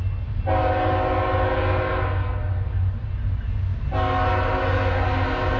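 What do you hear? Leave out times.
Diesel freight locomotive air horn sounding a chord of several notes: a short blast.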